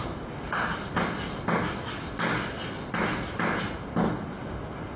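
Chalk tapping and scraping on a blackboard as words are written by hand: about ten short, sharp clicks at an uneven pace of roughly two a second, stopping about four seconds in.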